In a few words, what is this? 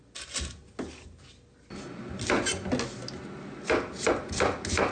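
knife chopping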